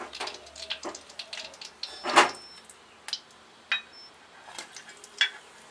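Wooden spatula scraping and tapping against an aluminium kadai as the leftover frying oil is pushed out into a steel bowl, with scattered light clinks of metal; the loudest knock comes about two seconds in.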